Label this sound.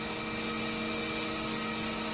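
gantry crane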